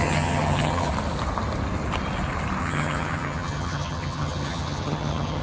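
Steady outdoor rumble of wind on the microphone mixed with road traffic, with no single event standing out.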